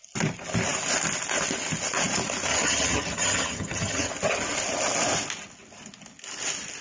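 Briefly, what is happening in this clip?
Computer-part packaging being handled: plastic wrap and bags crinkling and rustling with sharp clicks and knocks. It comes in three spells with quiet pauses between them.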